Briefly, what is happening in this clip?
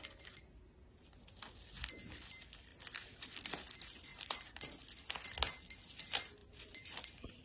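Female eclectus parrot tearing and crunching a dry, crinkled shredding toy with its beak: irregular bursts of crackling and tearing.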